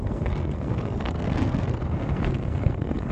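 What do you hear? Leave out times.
Wind buffeting the microphone over the steady rush and splash of water along the hull of a Grand Soleil 39 sailing yacht under sail.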